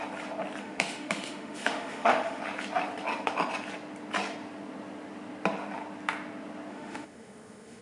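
A hand beating thin jalebi batter in a plastic bowl: irregular wet slaps and knocks against the bowl, about eight of them, over a steady low hum. Both stop about seven seconds in.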